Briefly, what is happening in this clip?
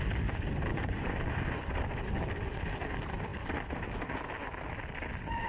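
Mountain bike riding fast over a snowy, bumpy trail: steady tyre and rattle noise mixed with wind buffeting the microphone.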